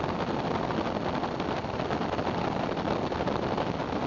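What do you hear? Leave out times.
Steady rush of airflow over the microphone of a camera mounted on the wing of a flexwing microlight trike in flight, with the trike's pusher-propeller engine running underneath.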